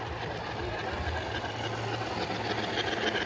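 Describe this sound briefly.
Model steam locomotive and its passenger cars rolling past close by on a layout: a steady low hum.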